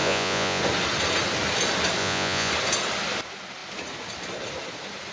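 Casters of a loaded HART 36-inch six-drawer rolling toolbox, built up as a welding cart, rolling across a concrete floor with a steady rolling noise. The noise cuts off suddenly about three and a half seconds in, leaving a faint hiss.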